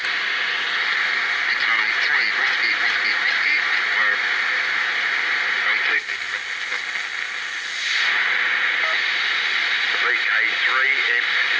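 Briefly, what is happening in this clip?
Two-metre amateur FM repeater voice traffic coming through an old AM car radio's speaker, slope-detected by tuning off to the side of the signal. The voices are thin and tinny over a steady hiss.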